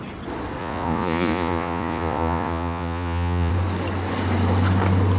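A sharp bang about a second in, doubled by a quick echo, and a fainter bang near the end, over a low steady drone.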